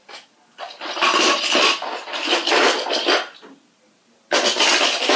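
Toy trains clattering against each other as they are handled, in a spell of rattling knocks that stops briefly and starts again near the end.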